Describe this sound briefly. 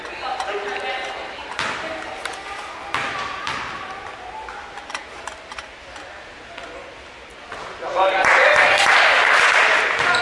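Gymnasium sound during a youth basketball game: a basketball bouncing on the hardwood floor, thuds and indistinct voices of players and spectators, echoing in the large hall.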